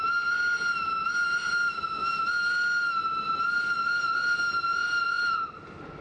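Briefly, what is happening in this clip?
Locomotive horn sounding long, steady single-note blasts.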